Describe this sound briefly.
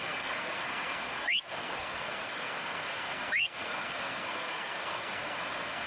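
Water pouring over a river weir, a steady rushing sound.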